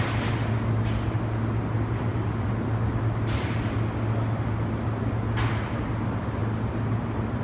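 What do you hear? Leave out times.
Steady low machinery hum throughout, with four short scraping sounds from the metal air-conditioner casing being handled.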